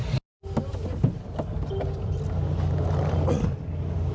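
Vehicle engine idling with a steady low hum, heard from inside the cab, with a few knocks and clicks. The sound drops out briefly about half a second in.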